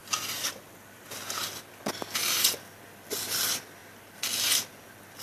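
Peeled cucumber twisted through a handheld plastic spiral vegetable sharpener, its blade shaving off a thin ribbon with each turn: a short rasping scrape about once a second.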